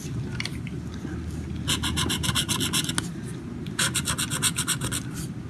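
Plastic scratcher tool scraping the scratch-off coating from an instant lottery ticket in rapid back-and-forth strokes, in two spells starting about one and a half and about three and a half seconds in.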